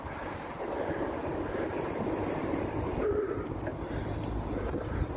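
Steady wind rush and rumble on the microphone of a bicycle riding along an asphalt road, with tyre noise mixed in.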